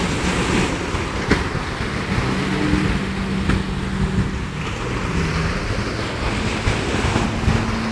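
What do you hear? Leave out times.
Waves breaking at the shore and wind buffeting the microphone.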